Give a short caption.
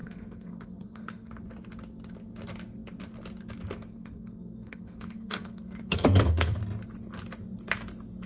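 Plastic packaging of a round of panela cheese being peeled open and unwrapped by hand: several bursts of crinkling and tearing.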